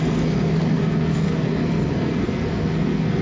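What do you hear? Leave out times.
Automated hematology (CBC blood cell) analyzer running its measuring cycle after taking up a blood sample.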